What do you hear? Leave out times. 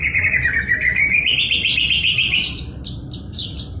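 Caged branjangan (Horsfield's bush lark) singing: a run of short high chirps and trills throughout.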